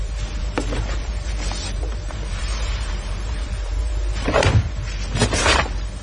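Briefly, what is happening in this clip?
A karate practitioner's movements through a kata.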